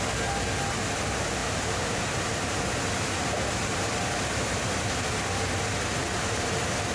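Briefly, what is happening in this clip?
Steady din of sawmill machinery running.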